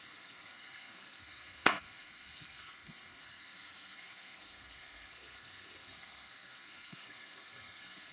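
A steady high-pitched hiss throughout, with one sharp click about one and a half seconds in.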